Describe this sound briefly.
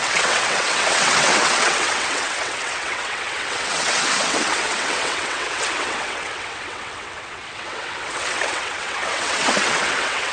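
Ocean surf.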